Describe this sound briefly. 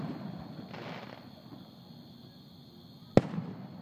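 Aerial fireworks shells bursting in a display: three sharp booms.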